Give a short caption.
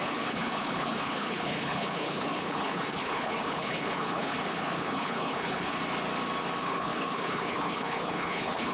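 Norwood portable band sawmill running, its engine and band saw head holding a steady drone.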